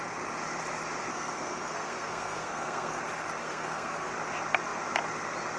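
Steady outdoor background hiss with no clear source, and two short sharp clicks close together about a second before the end.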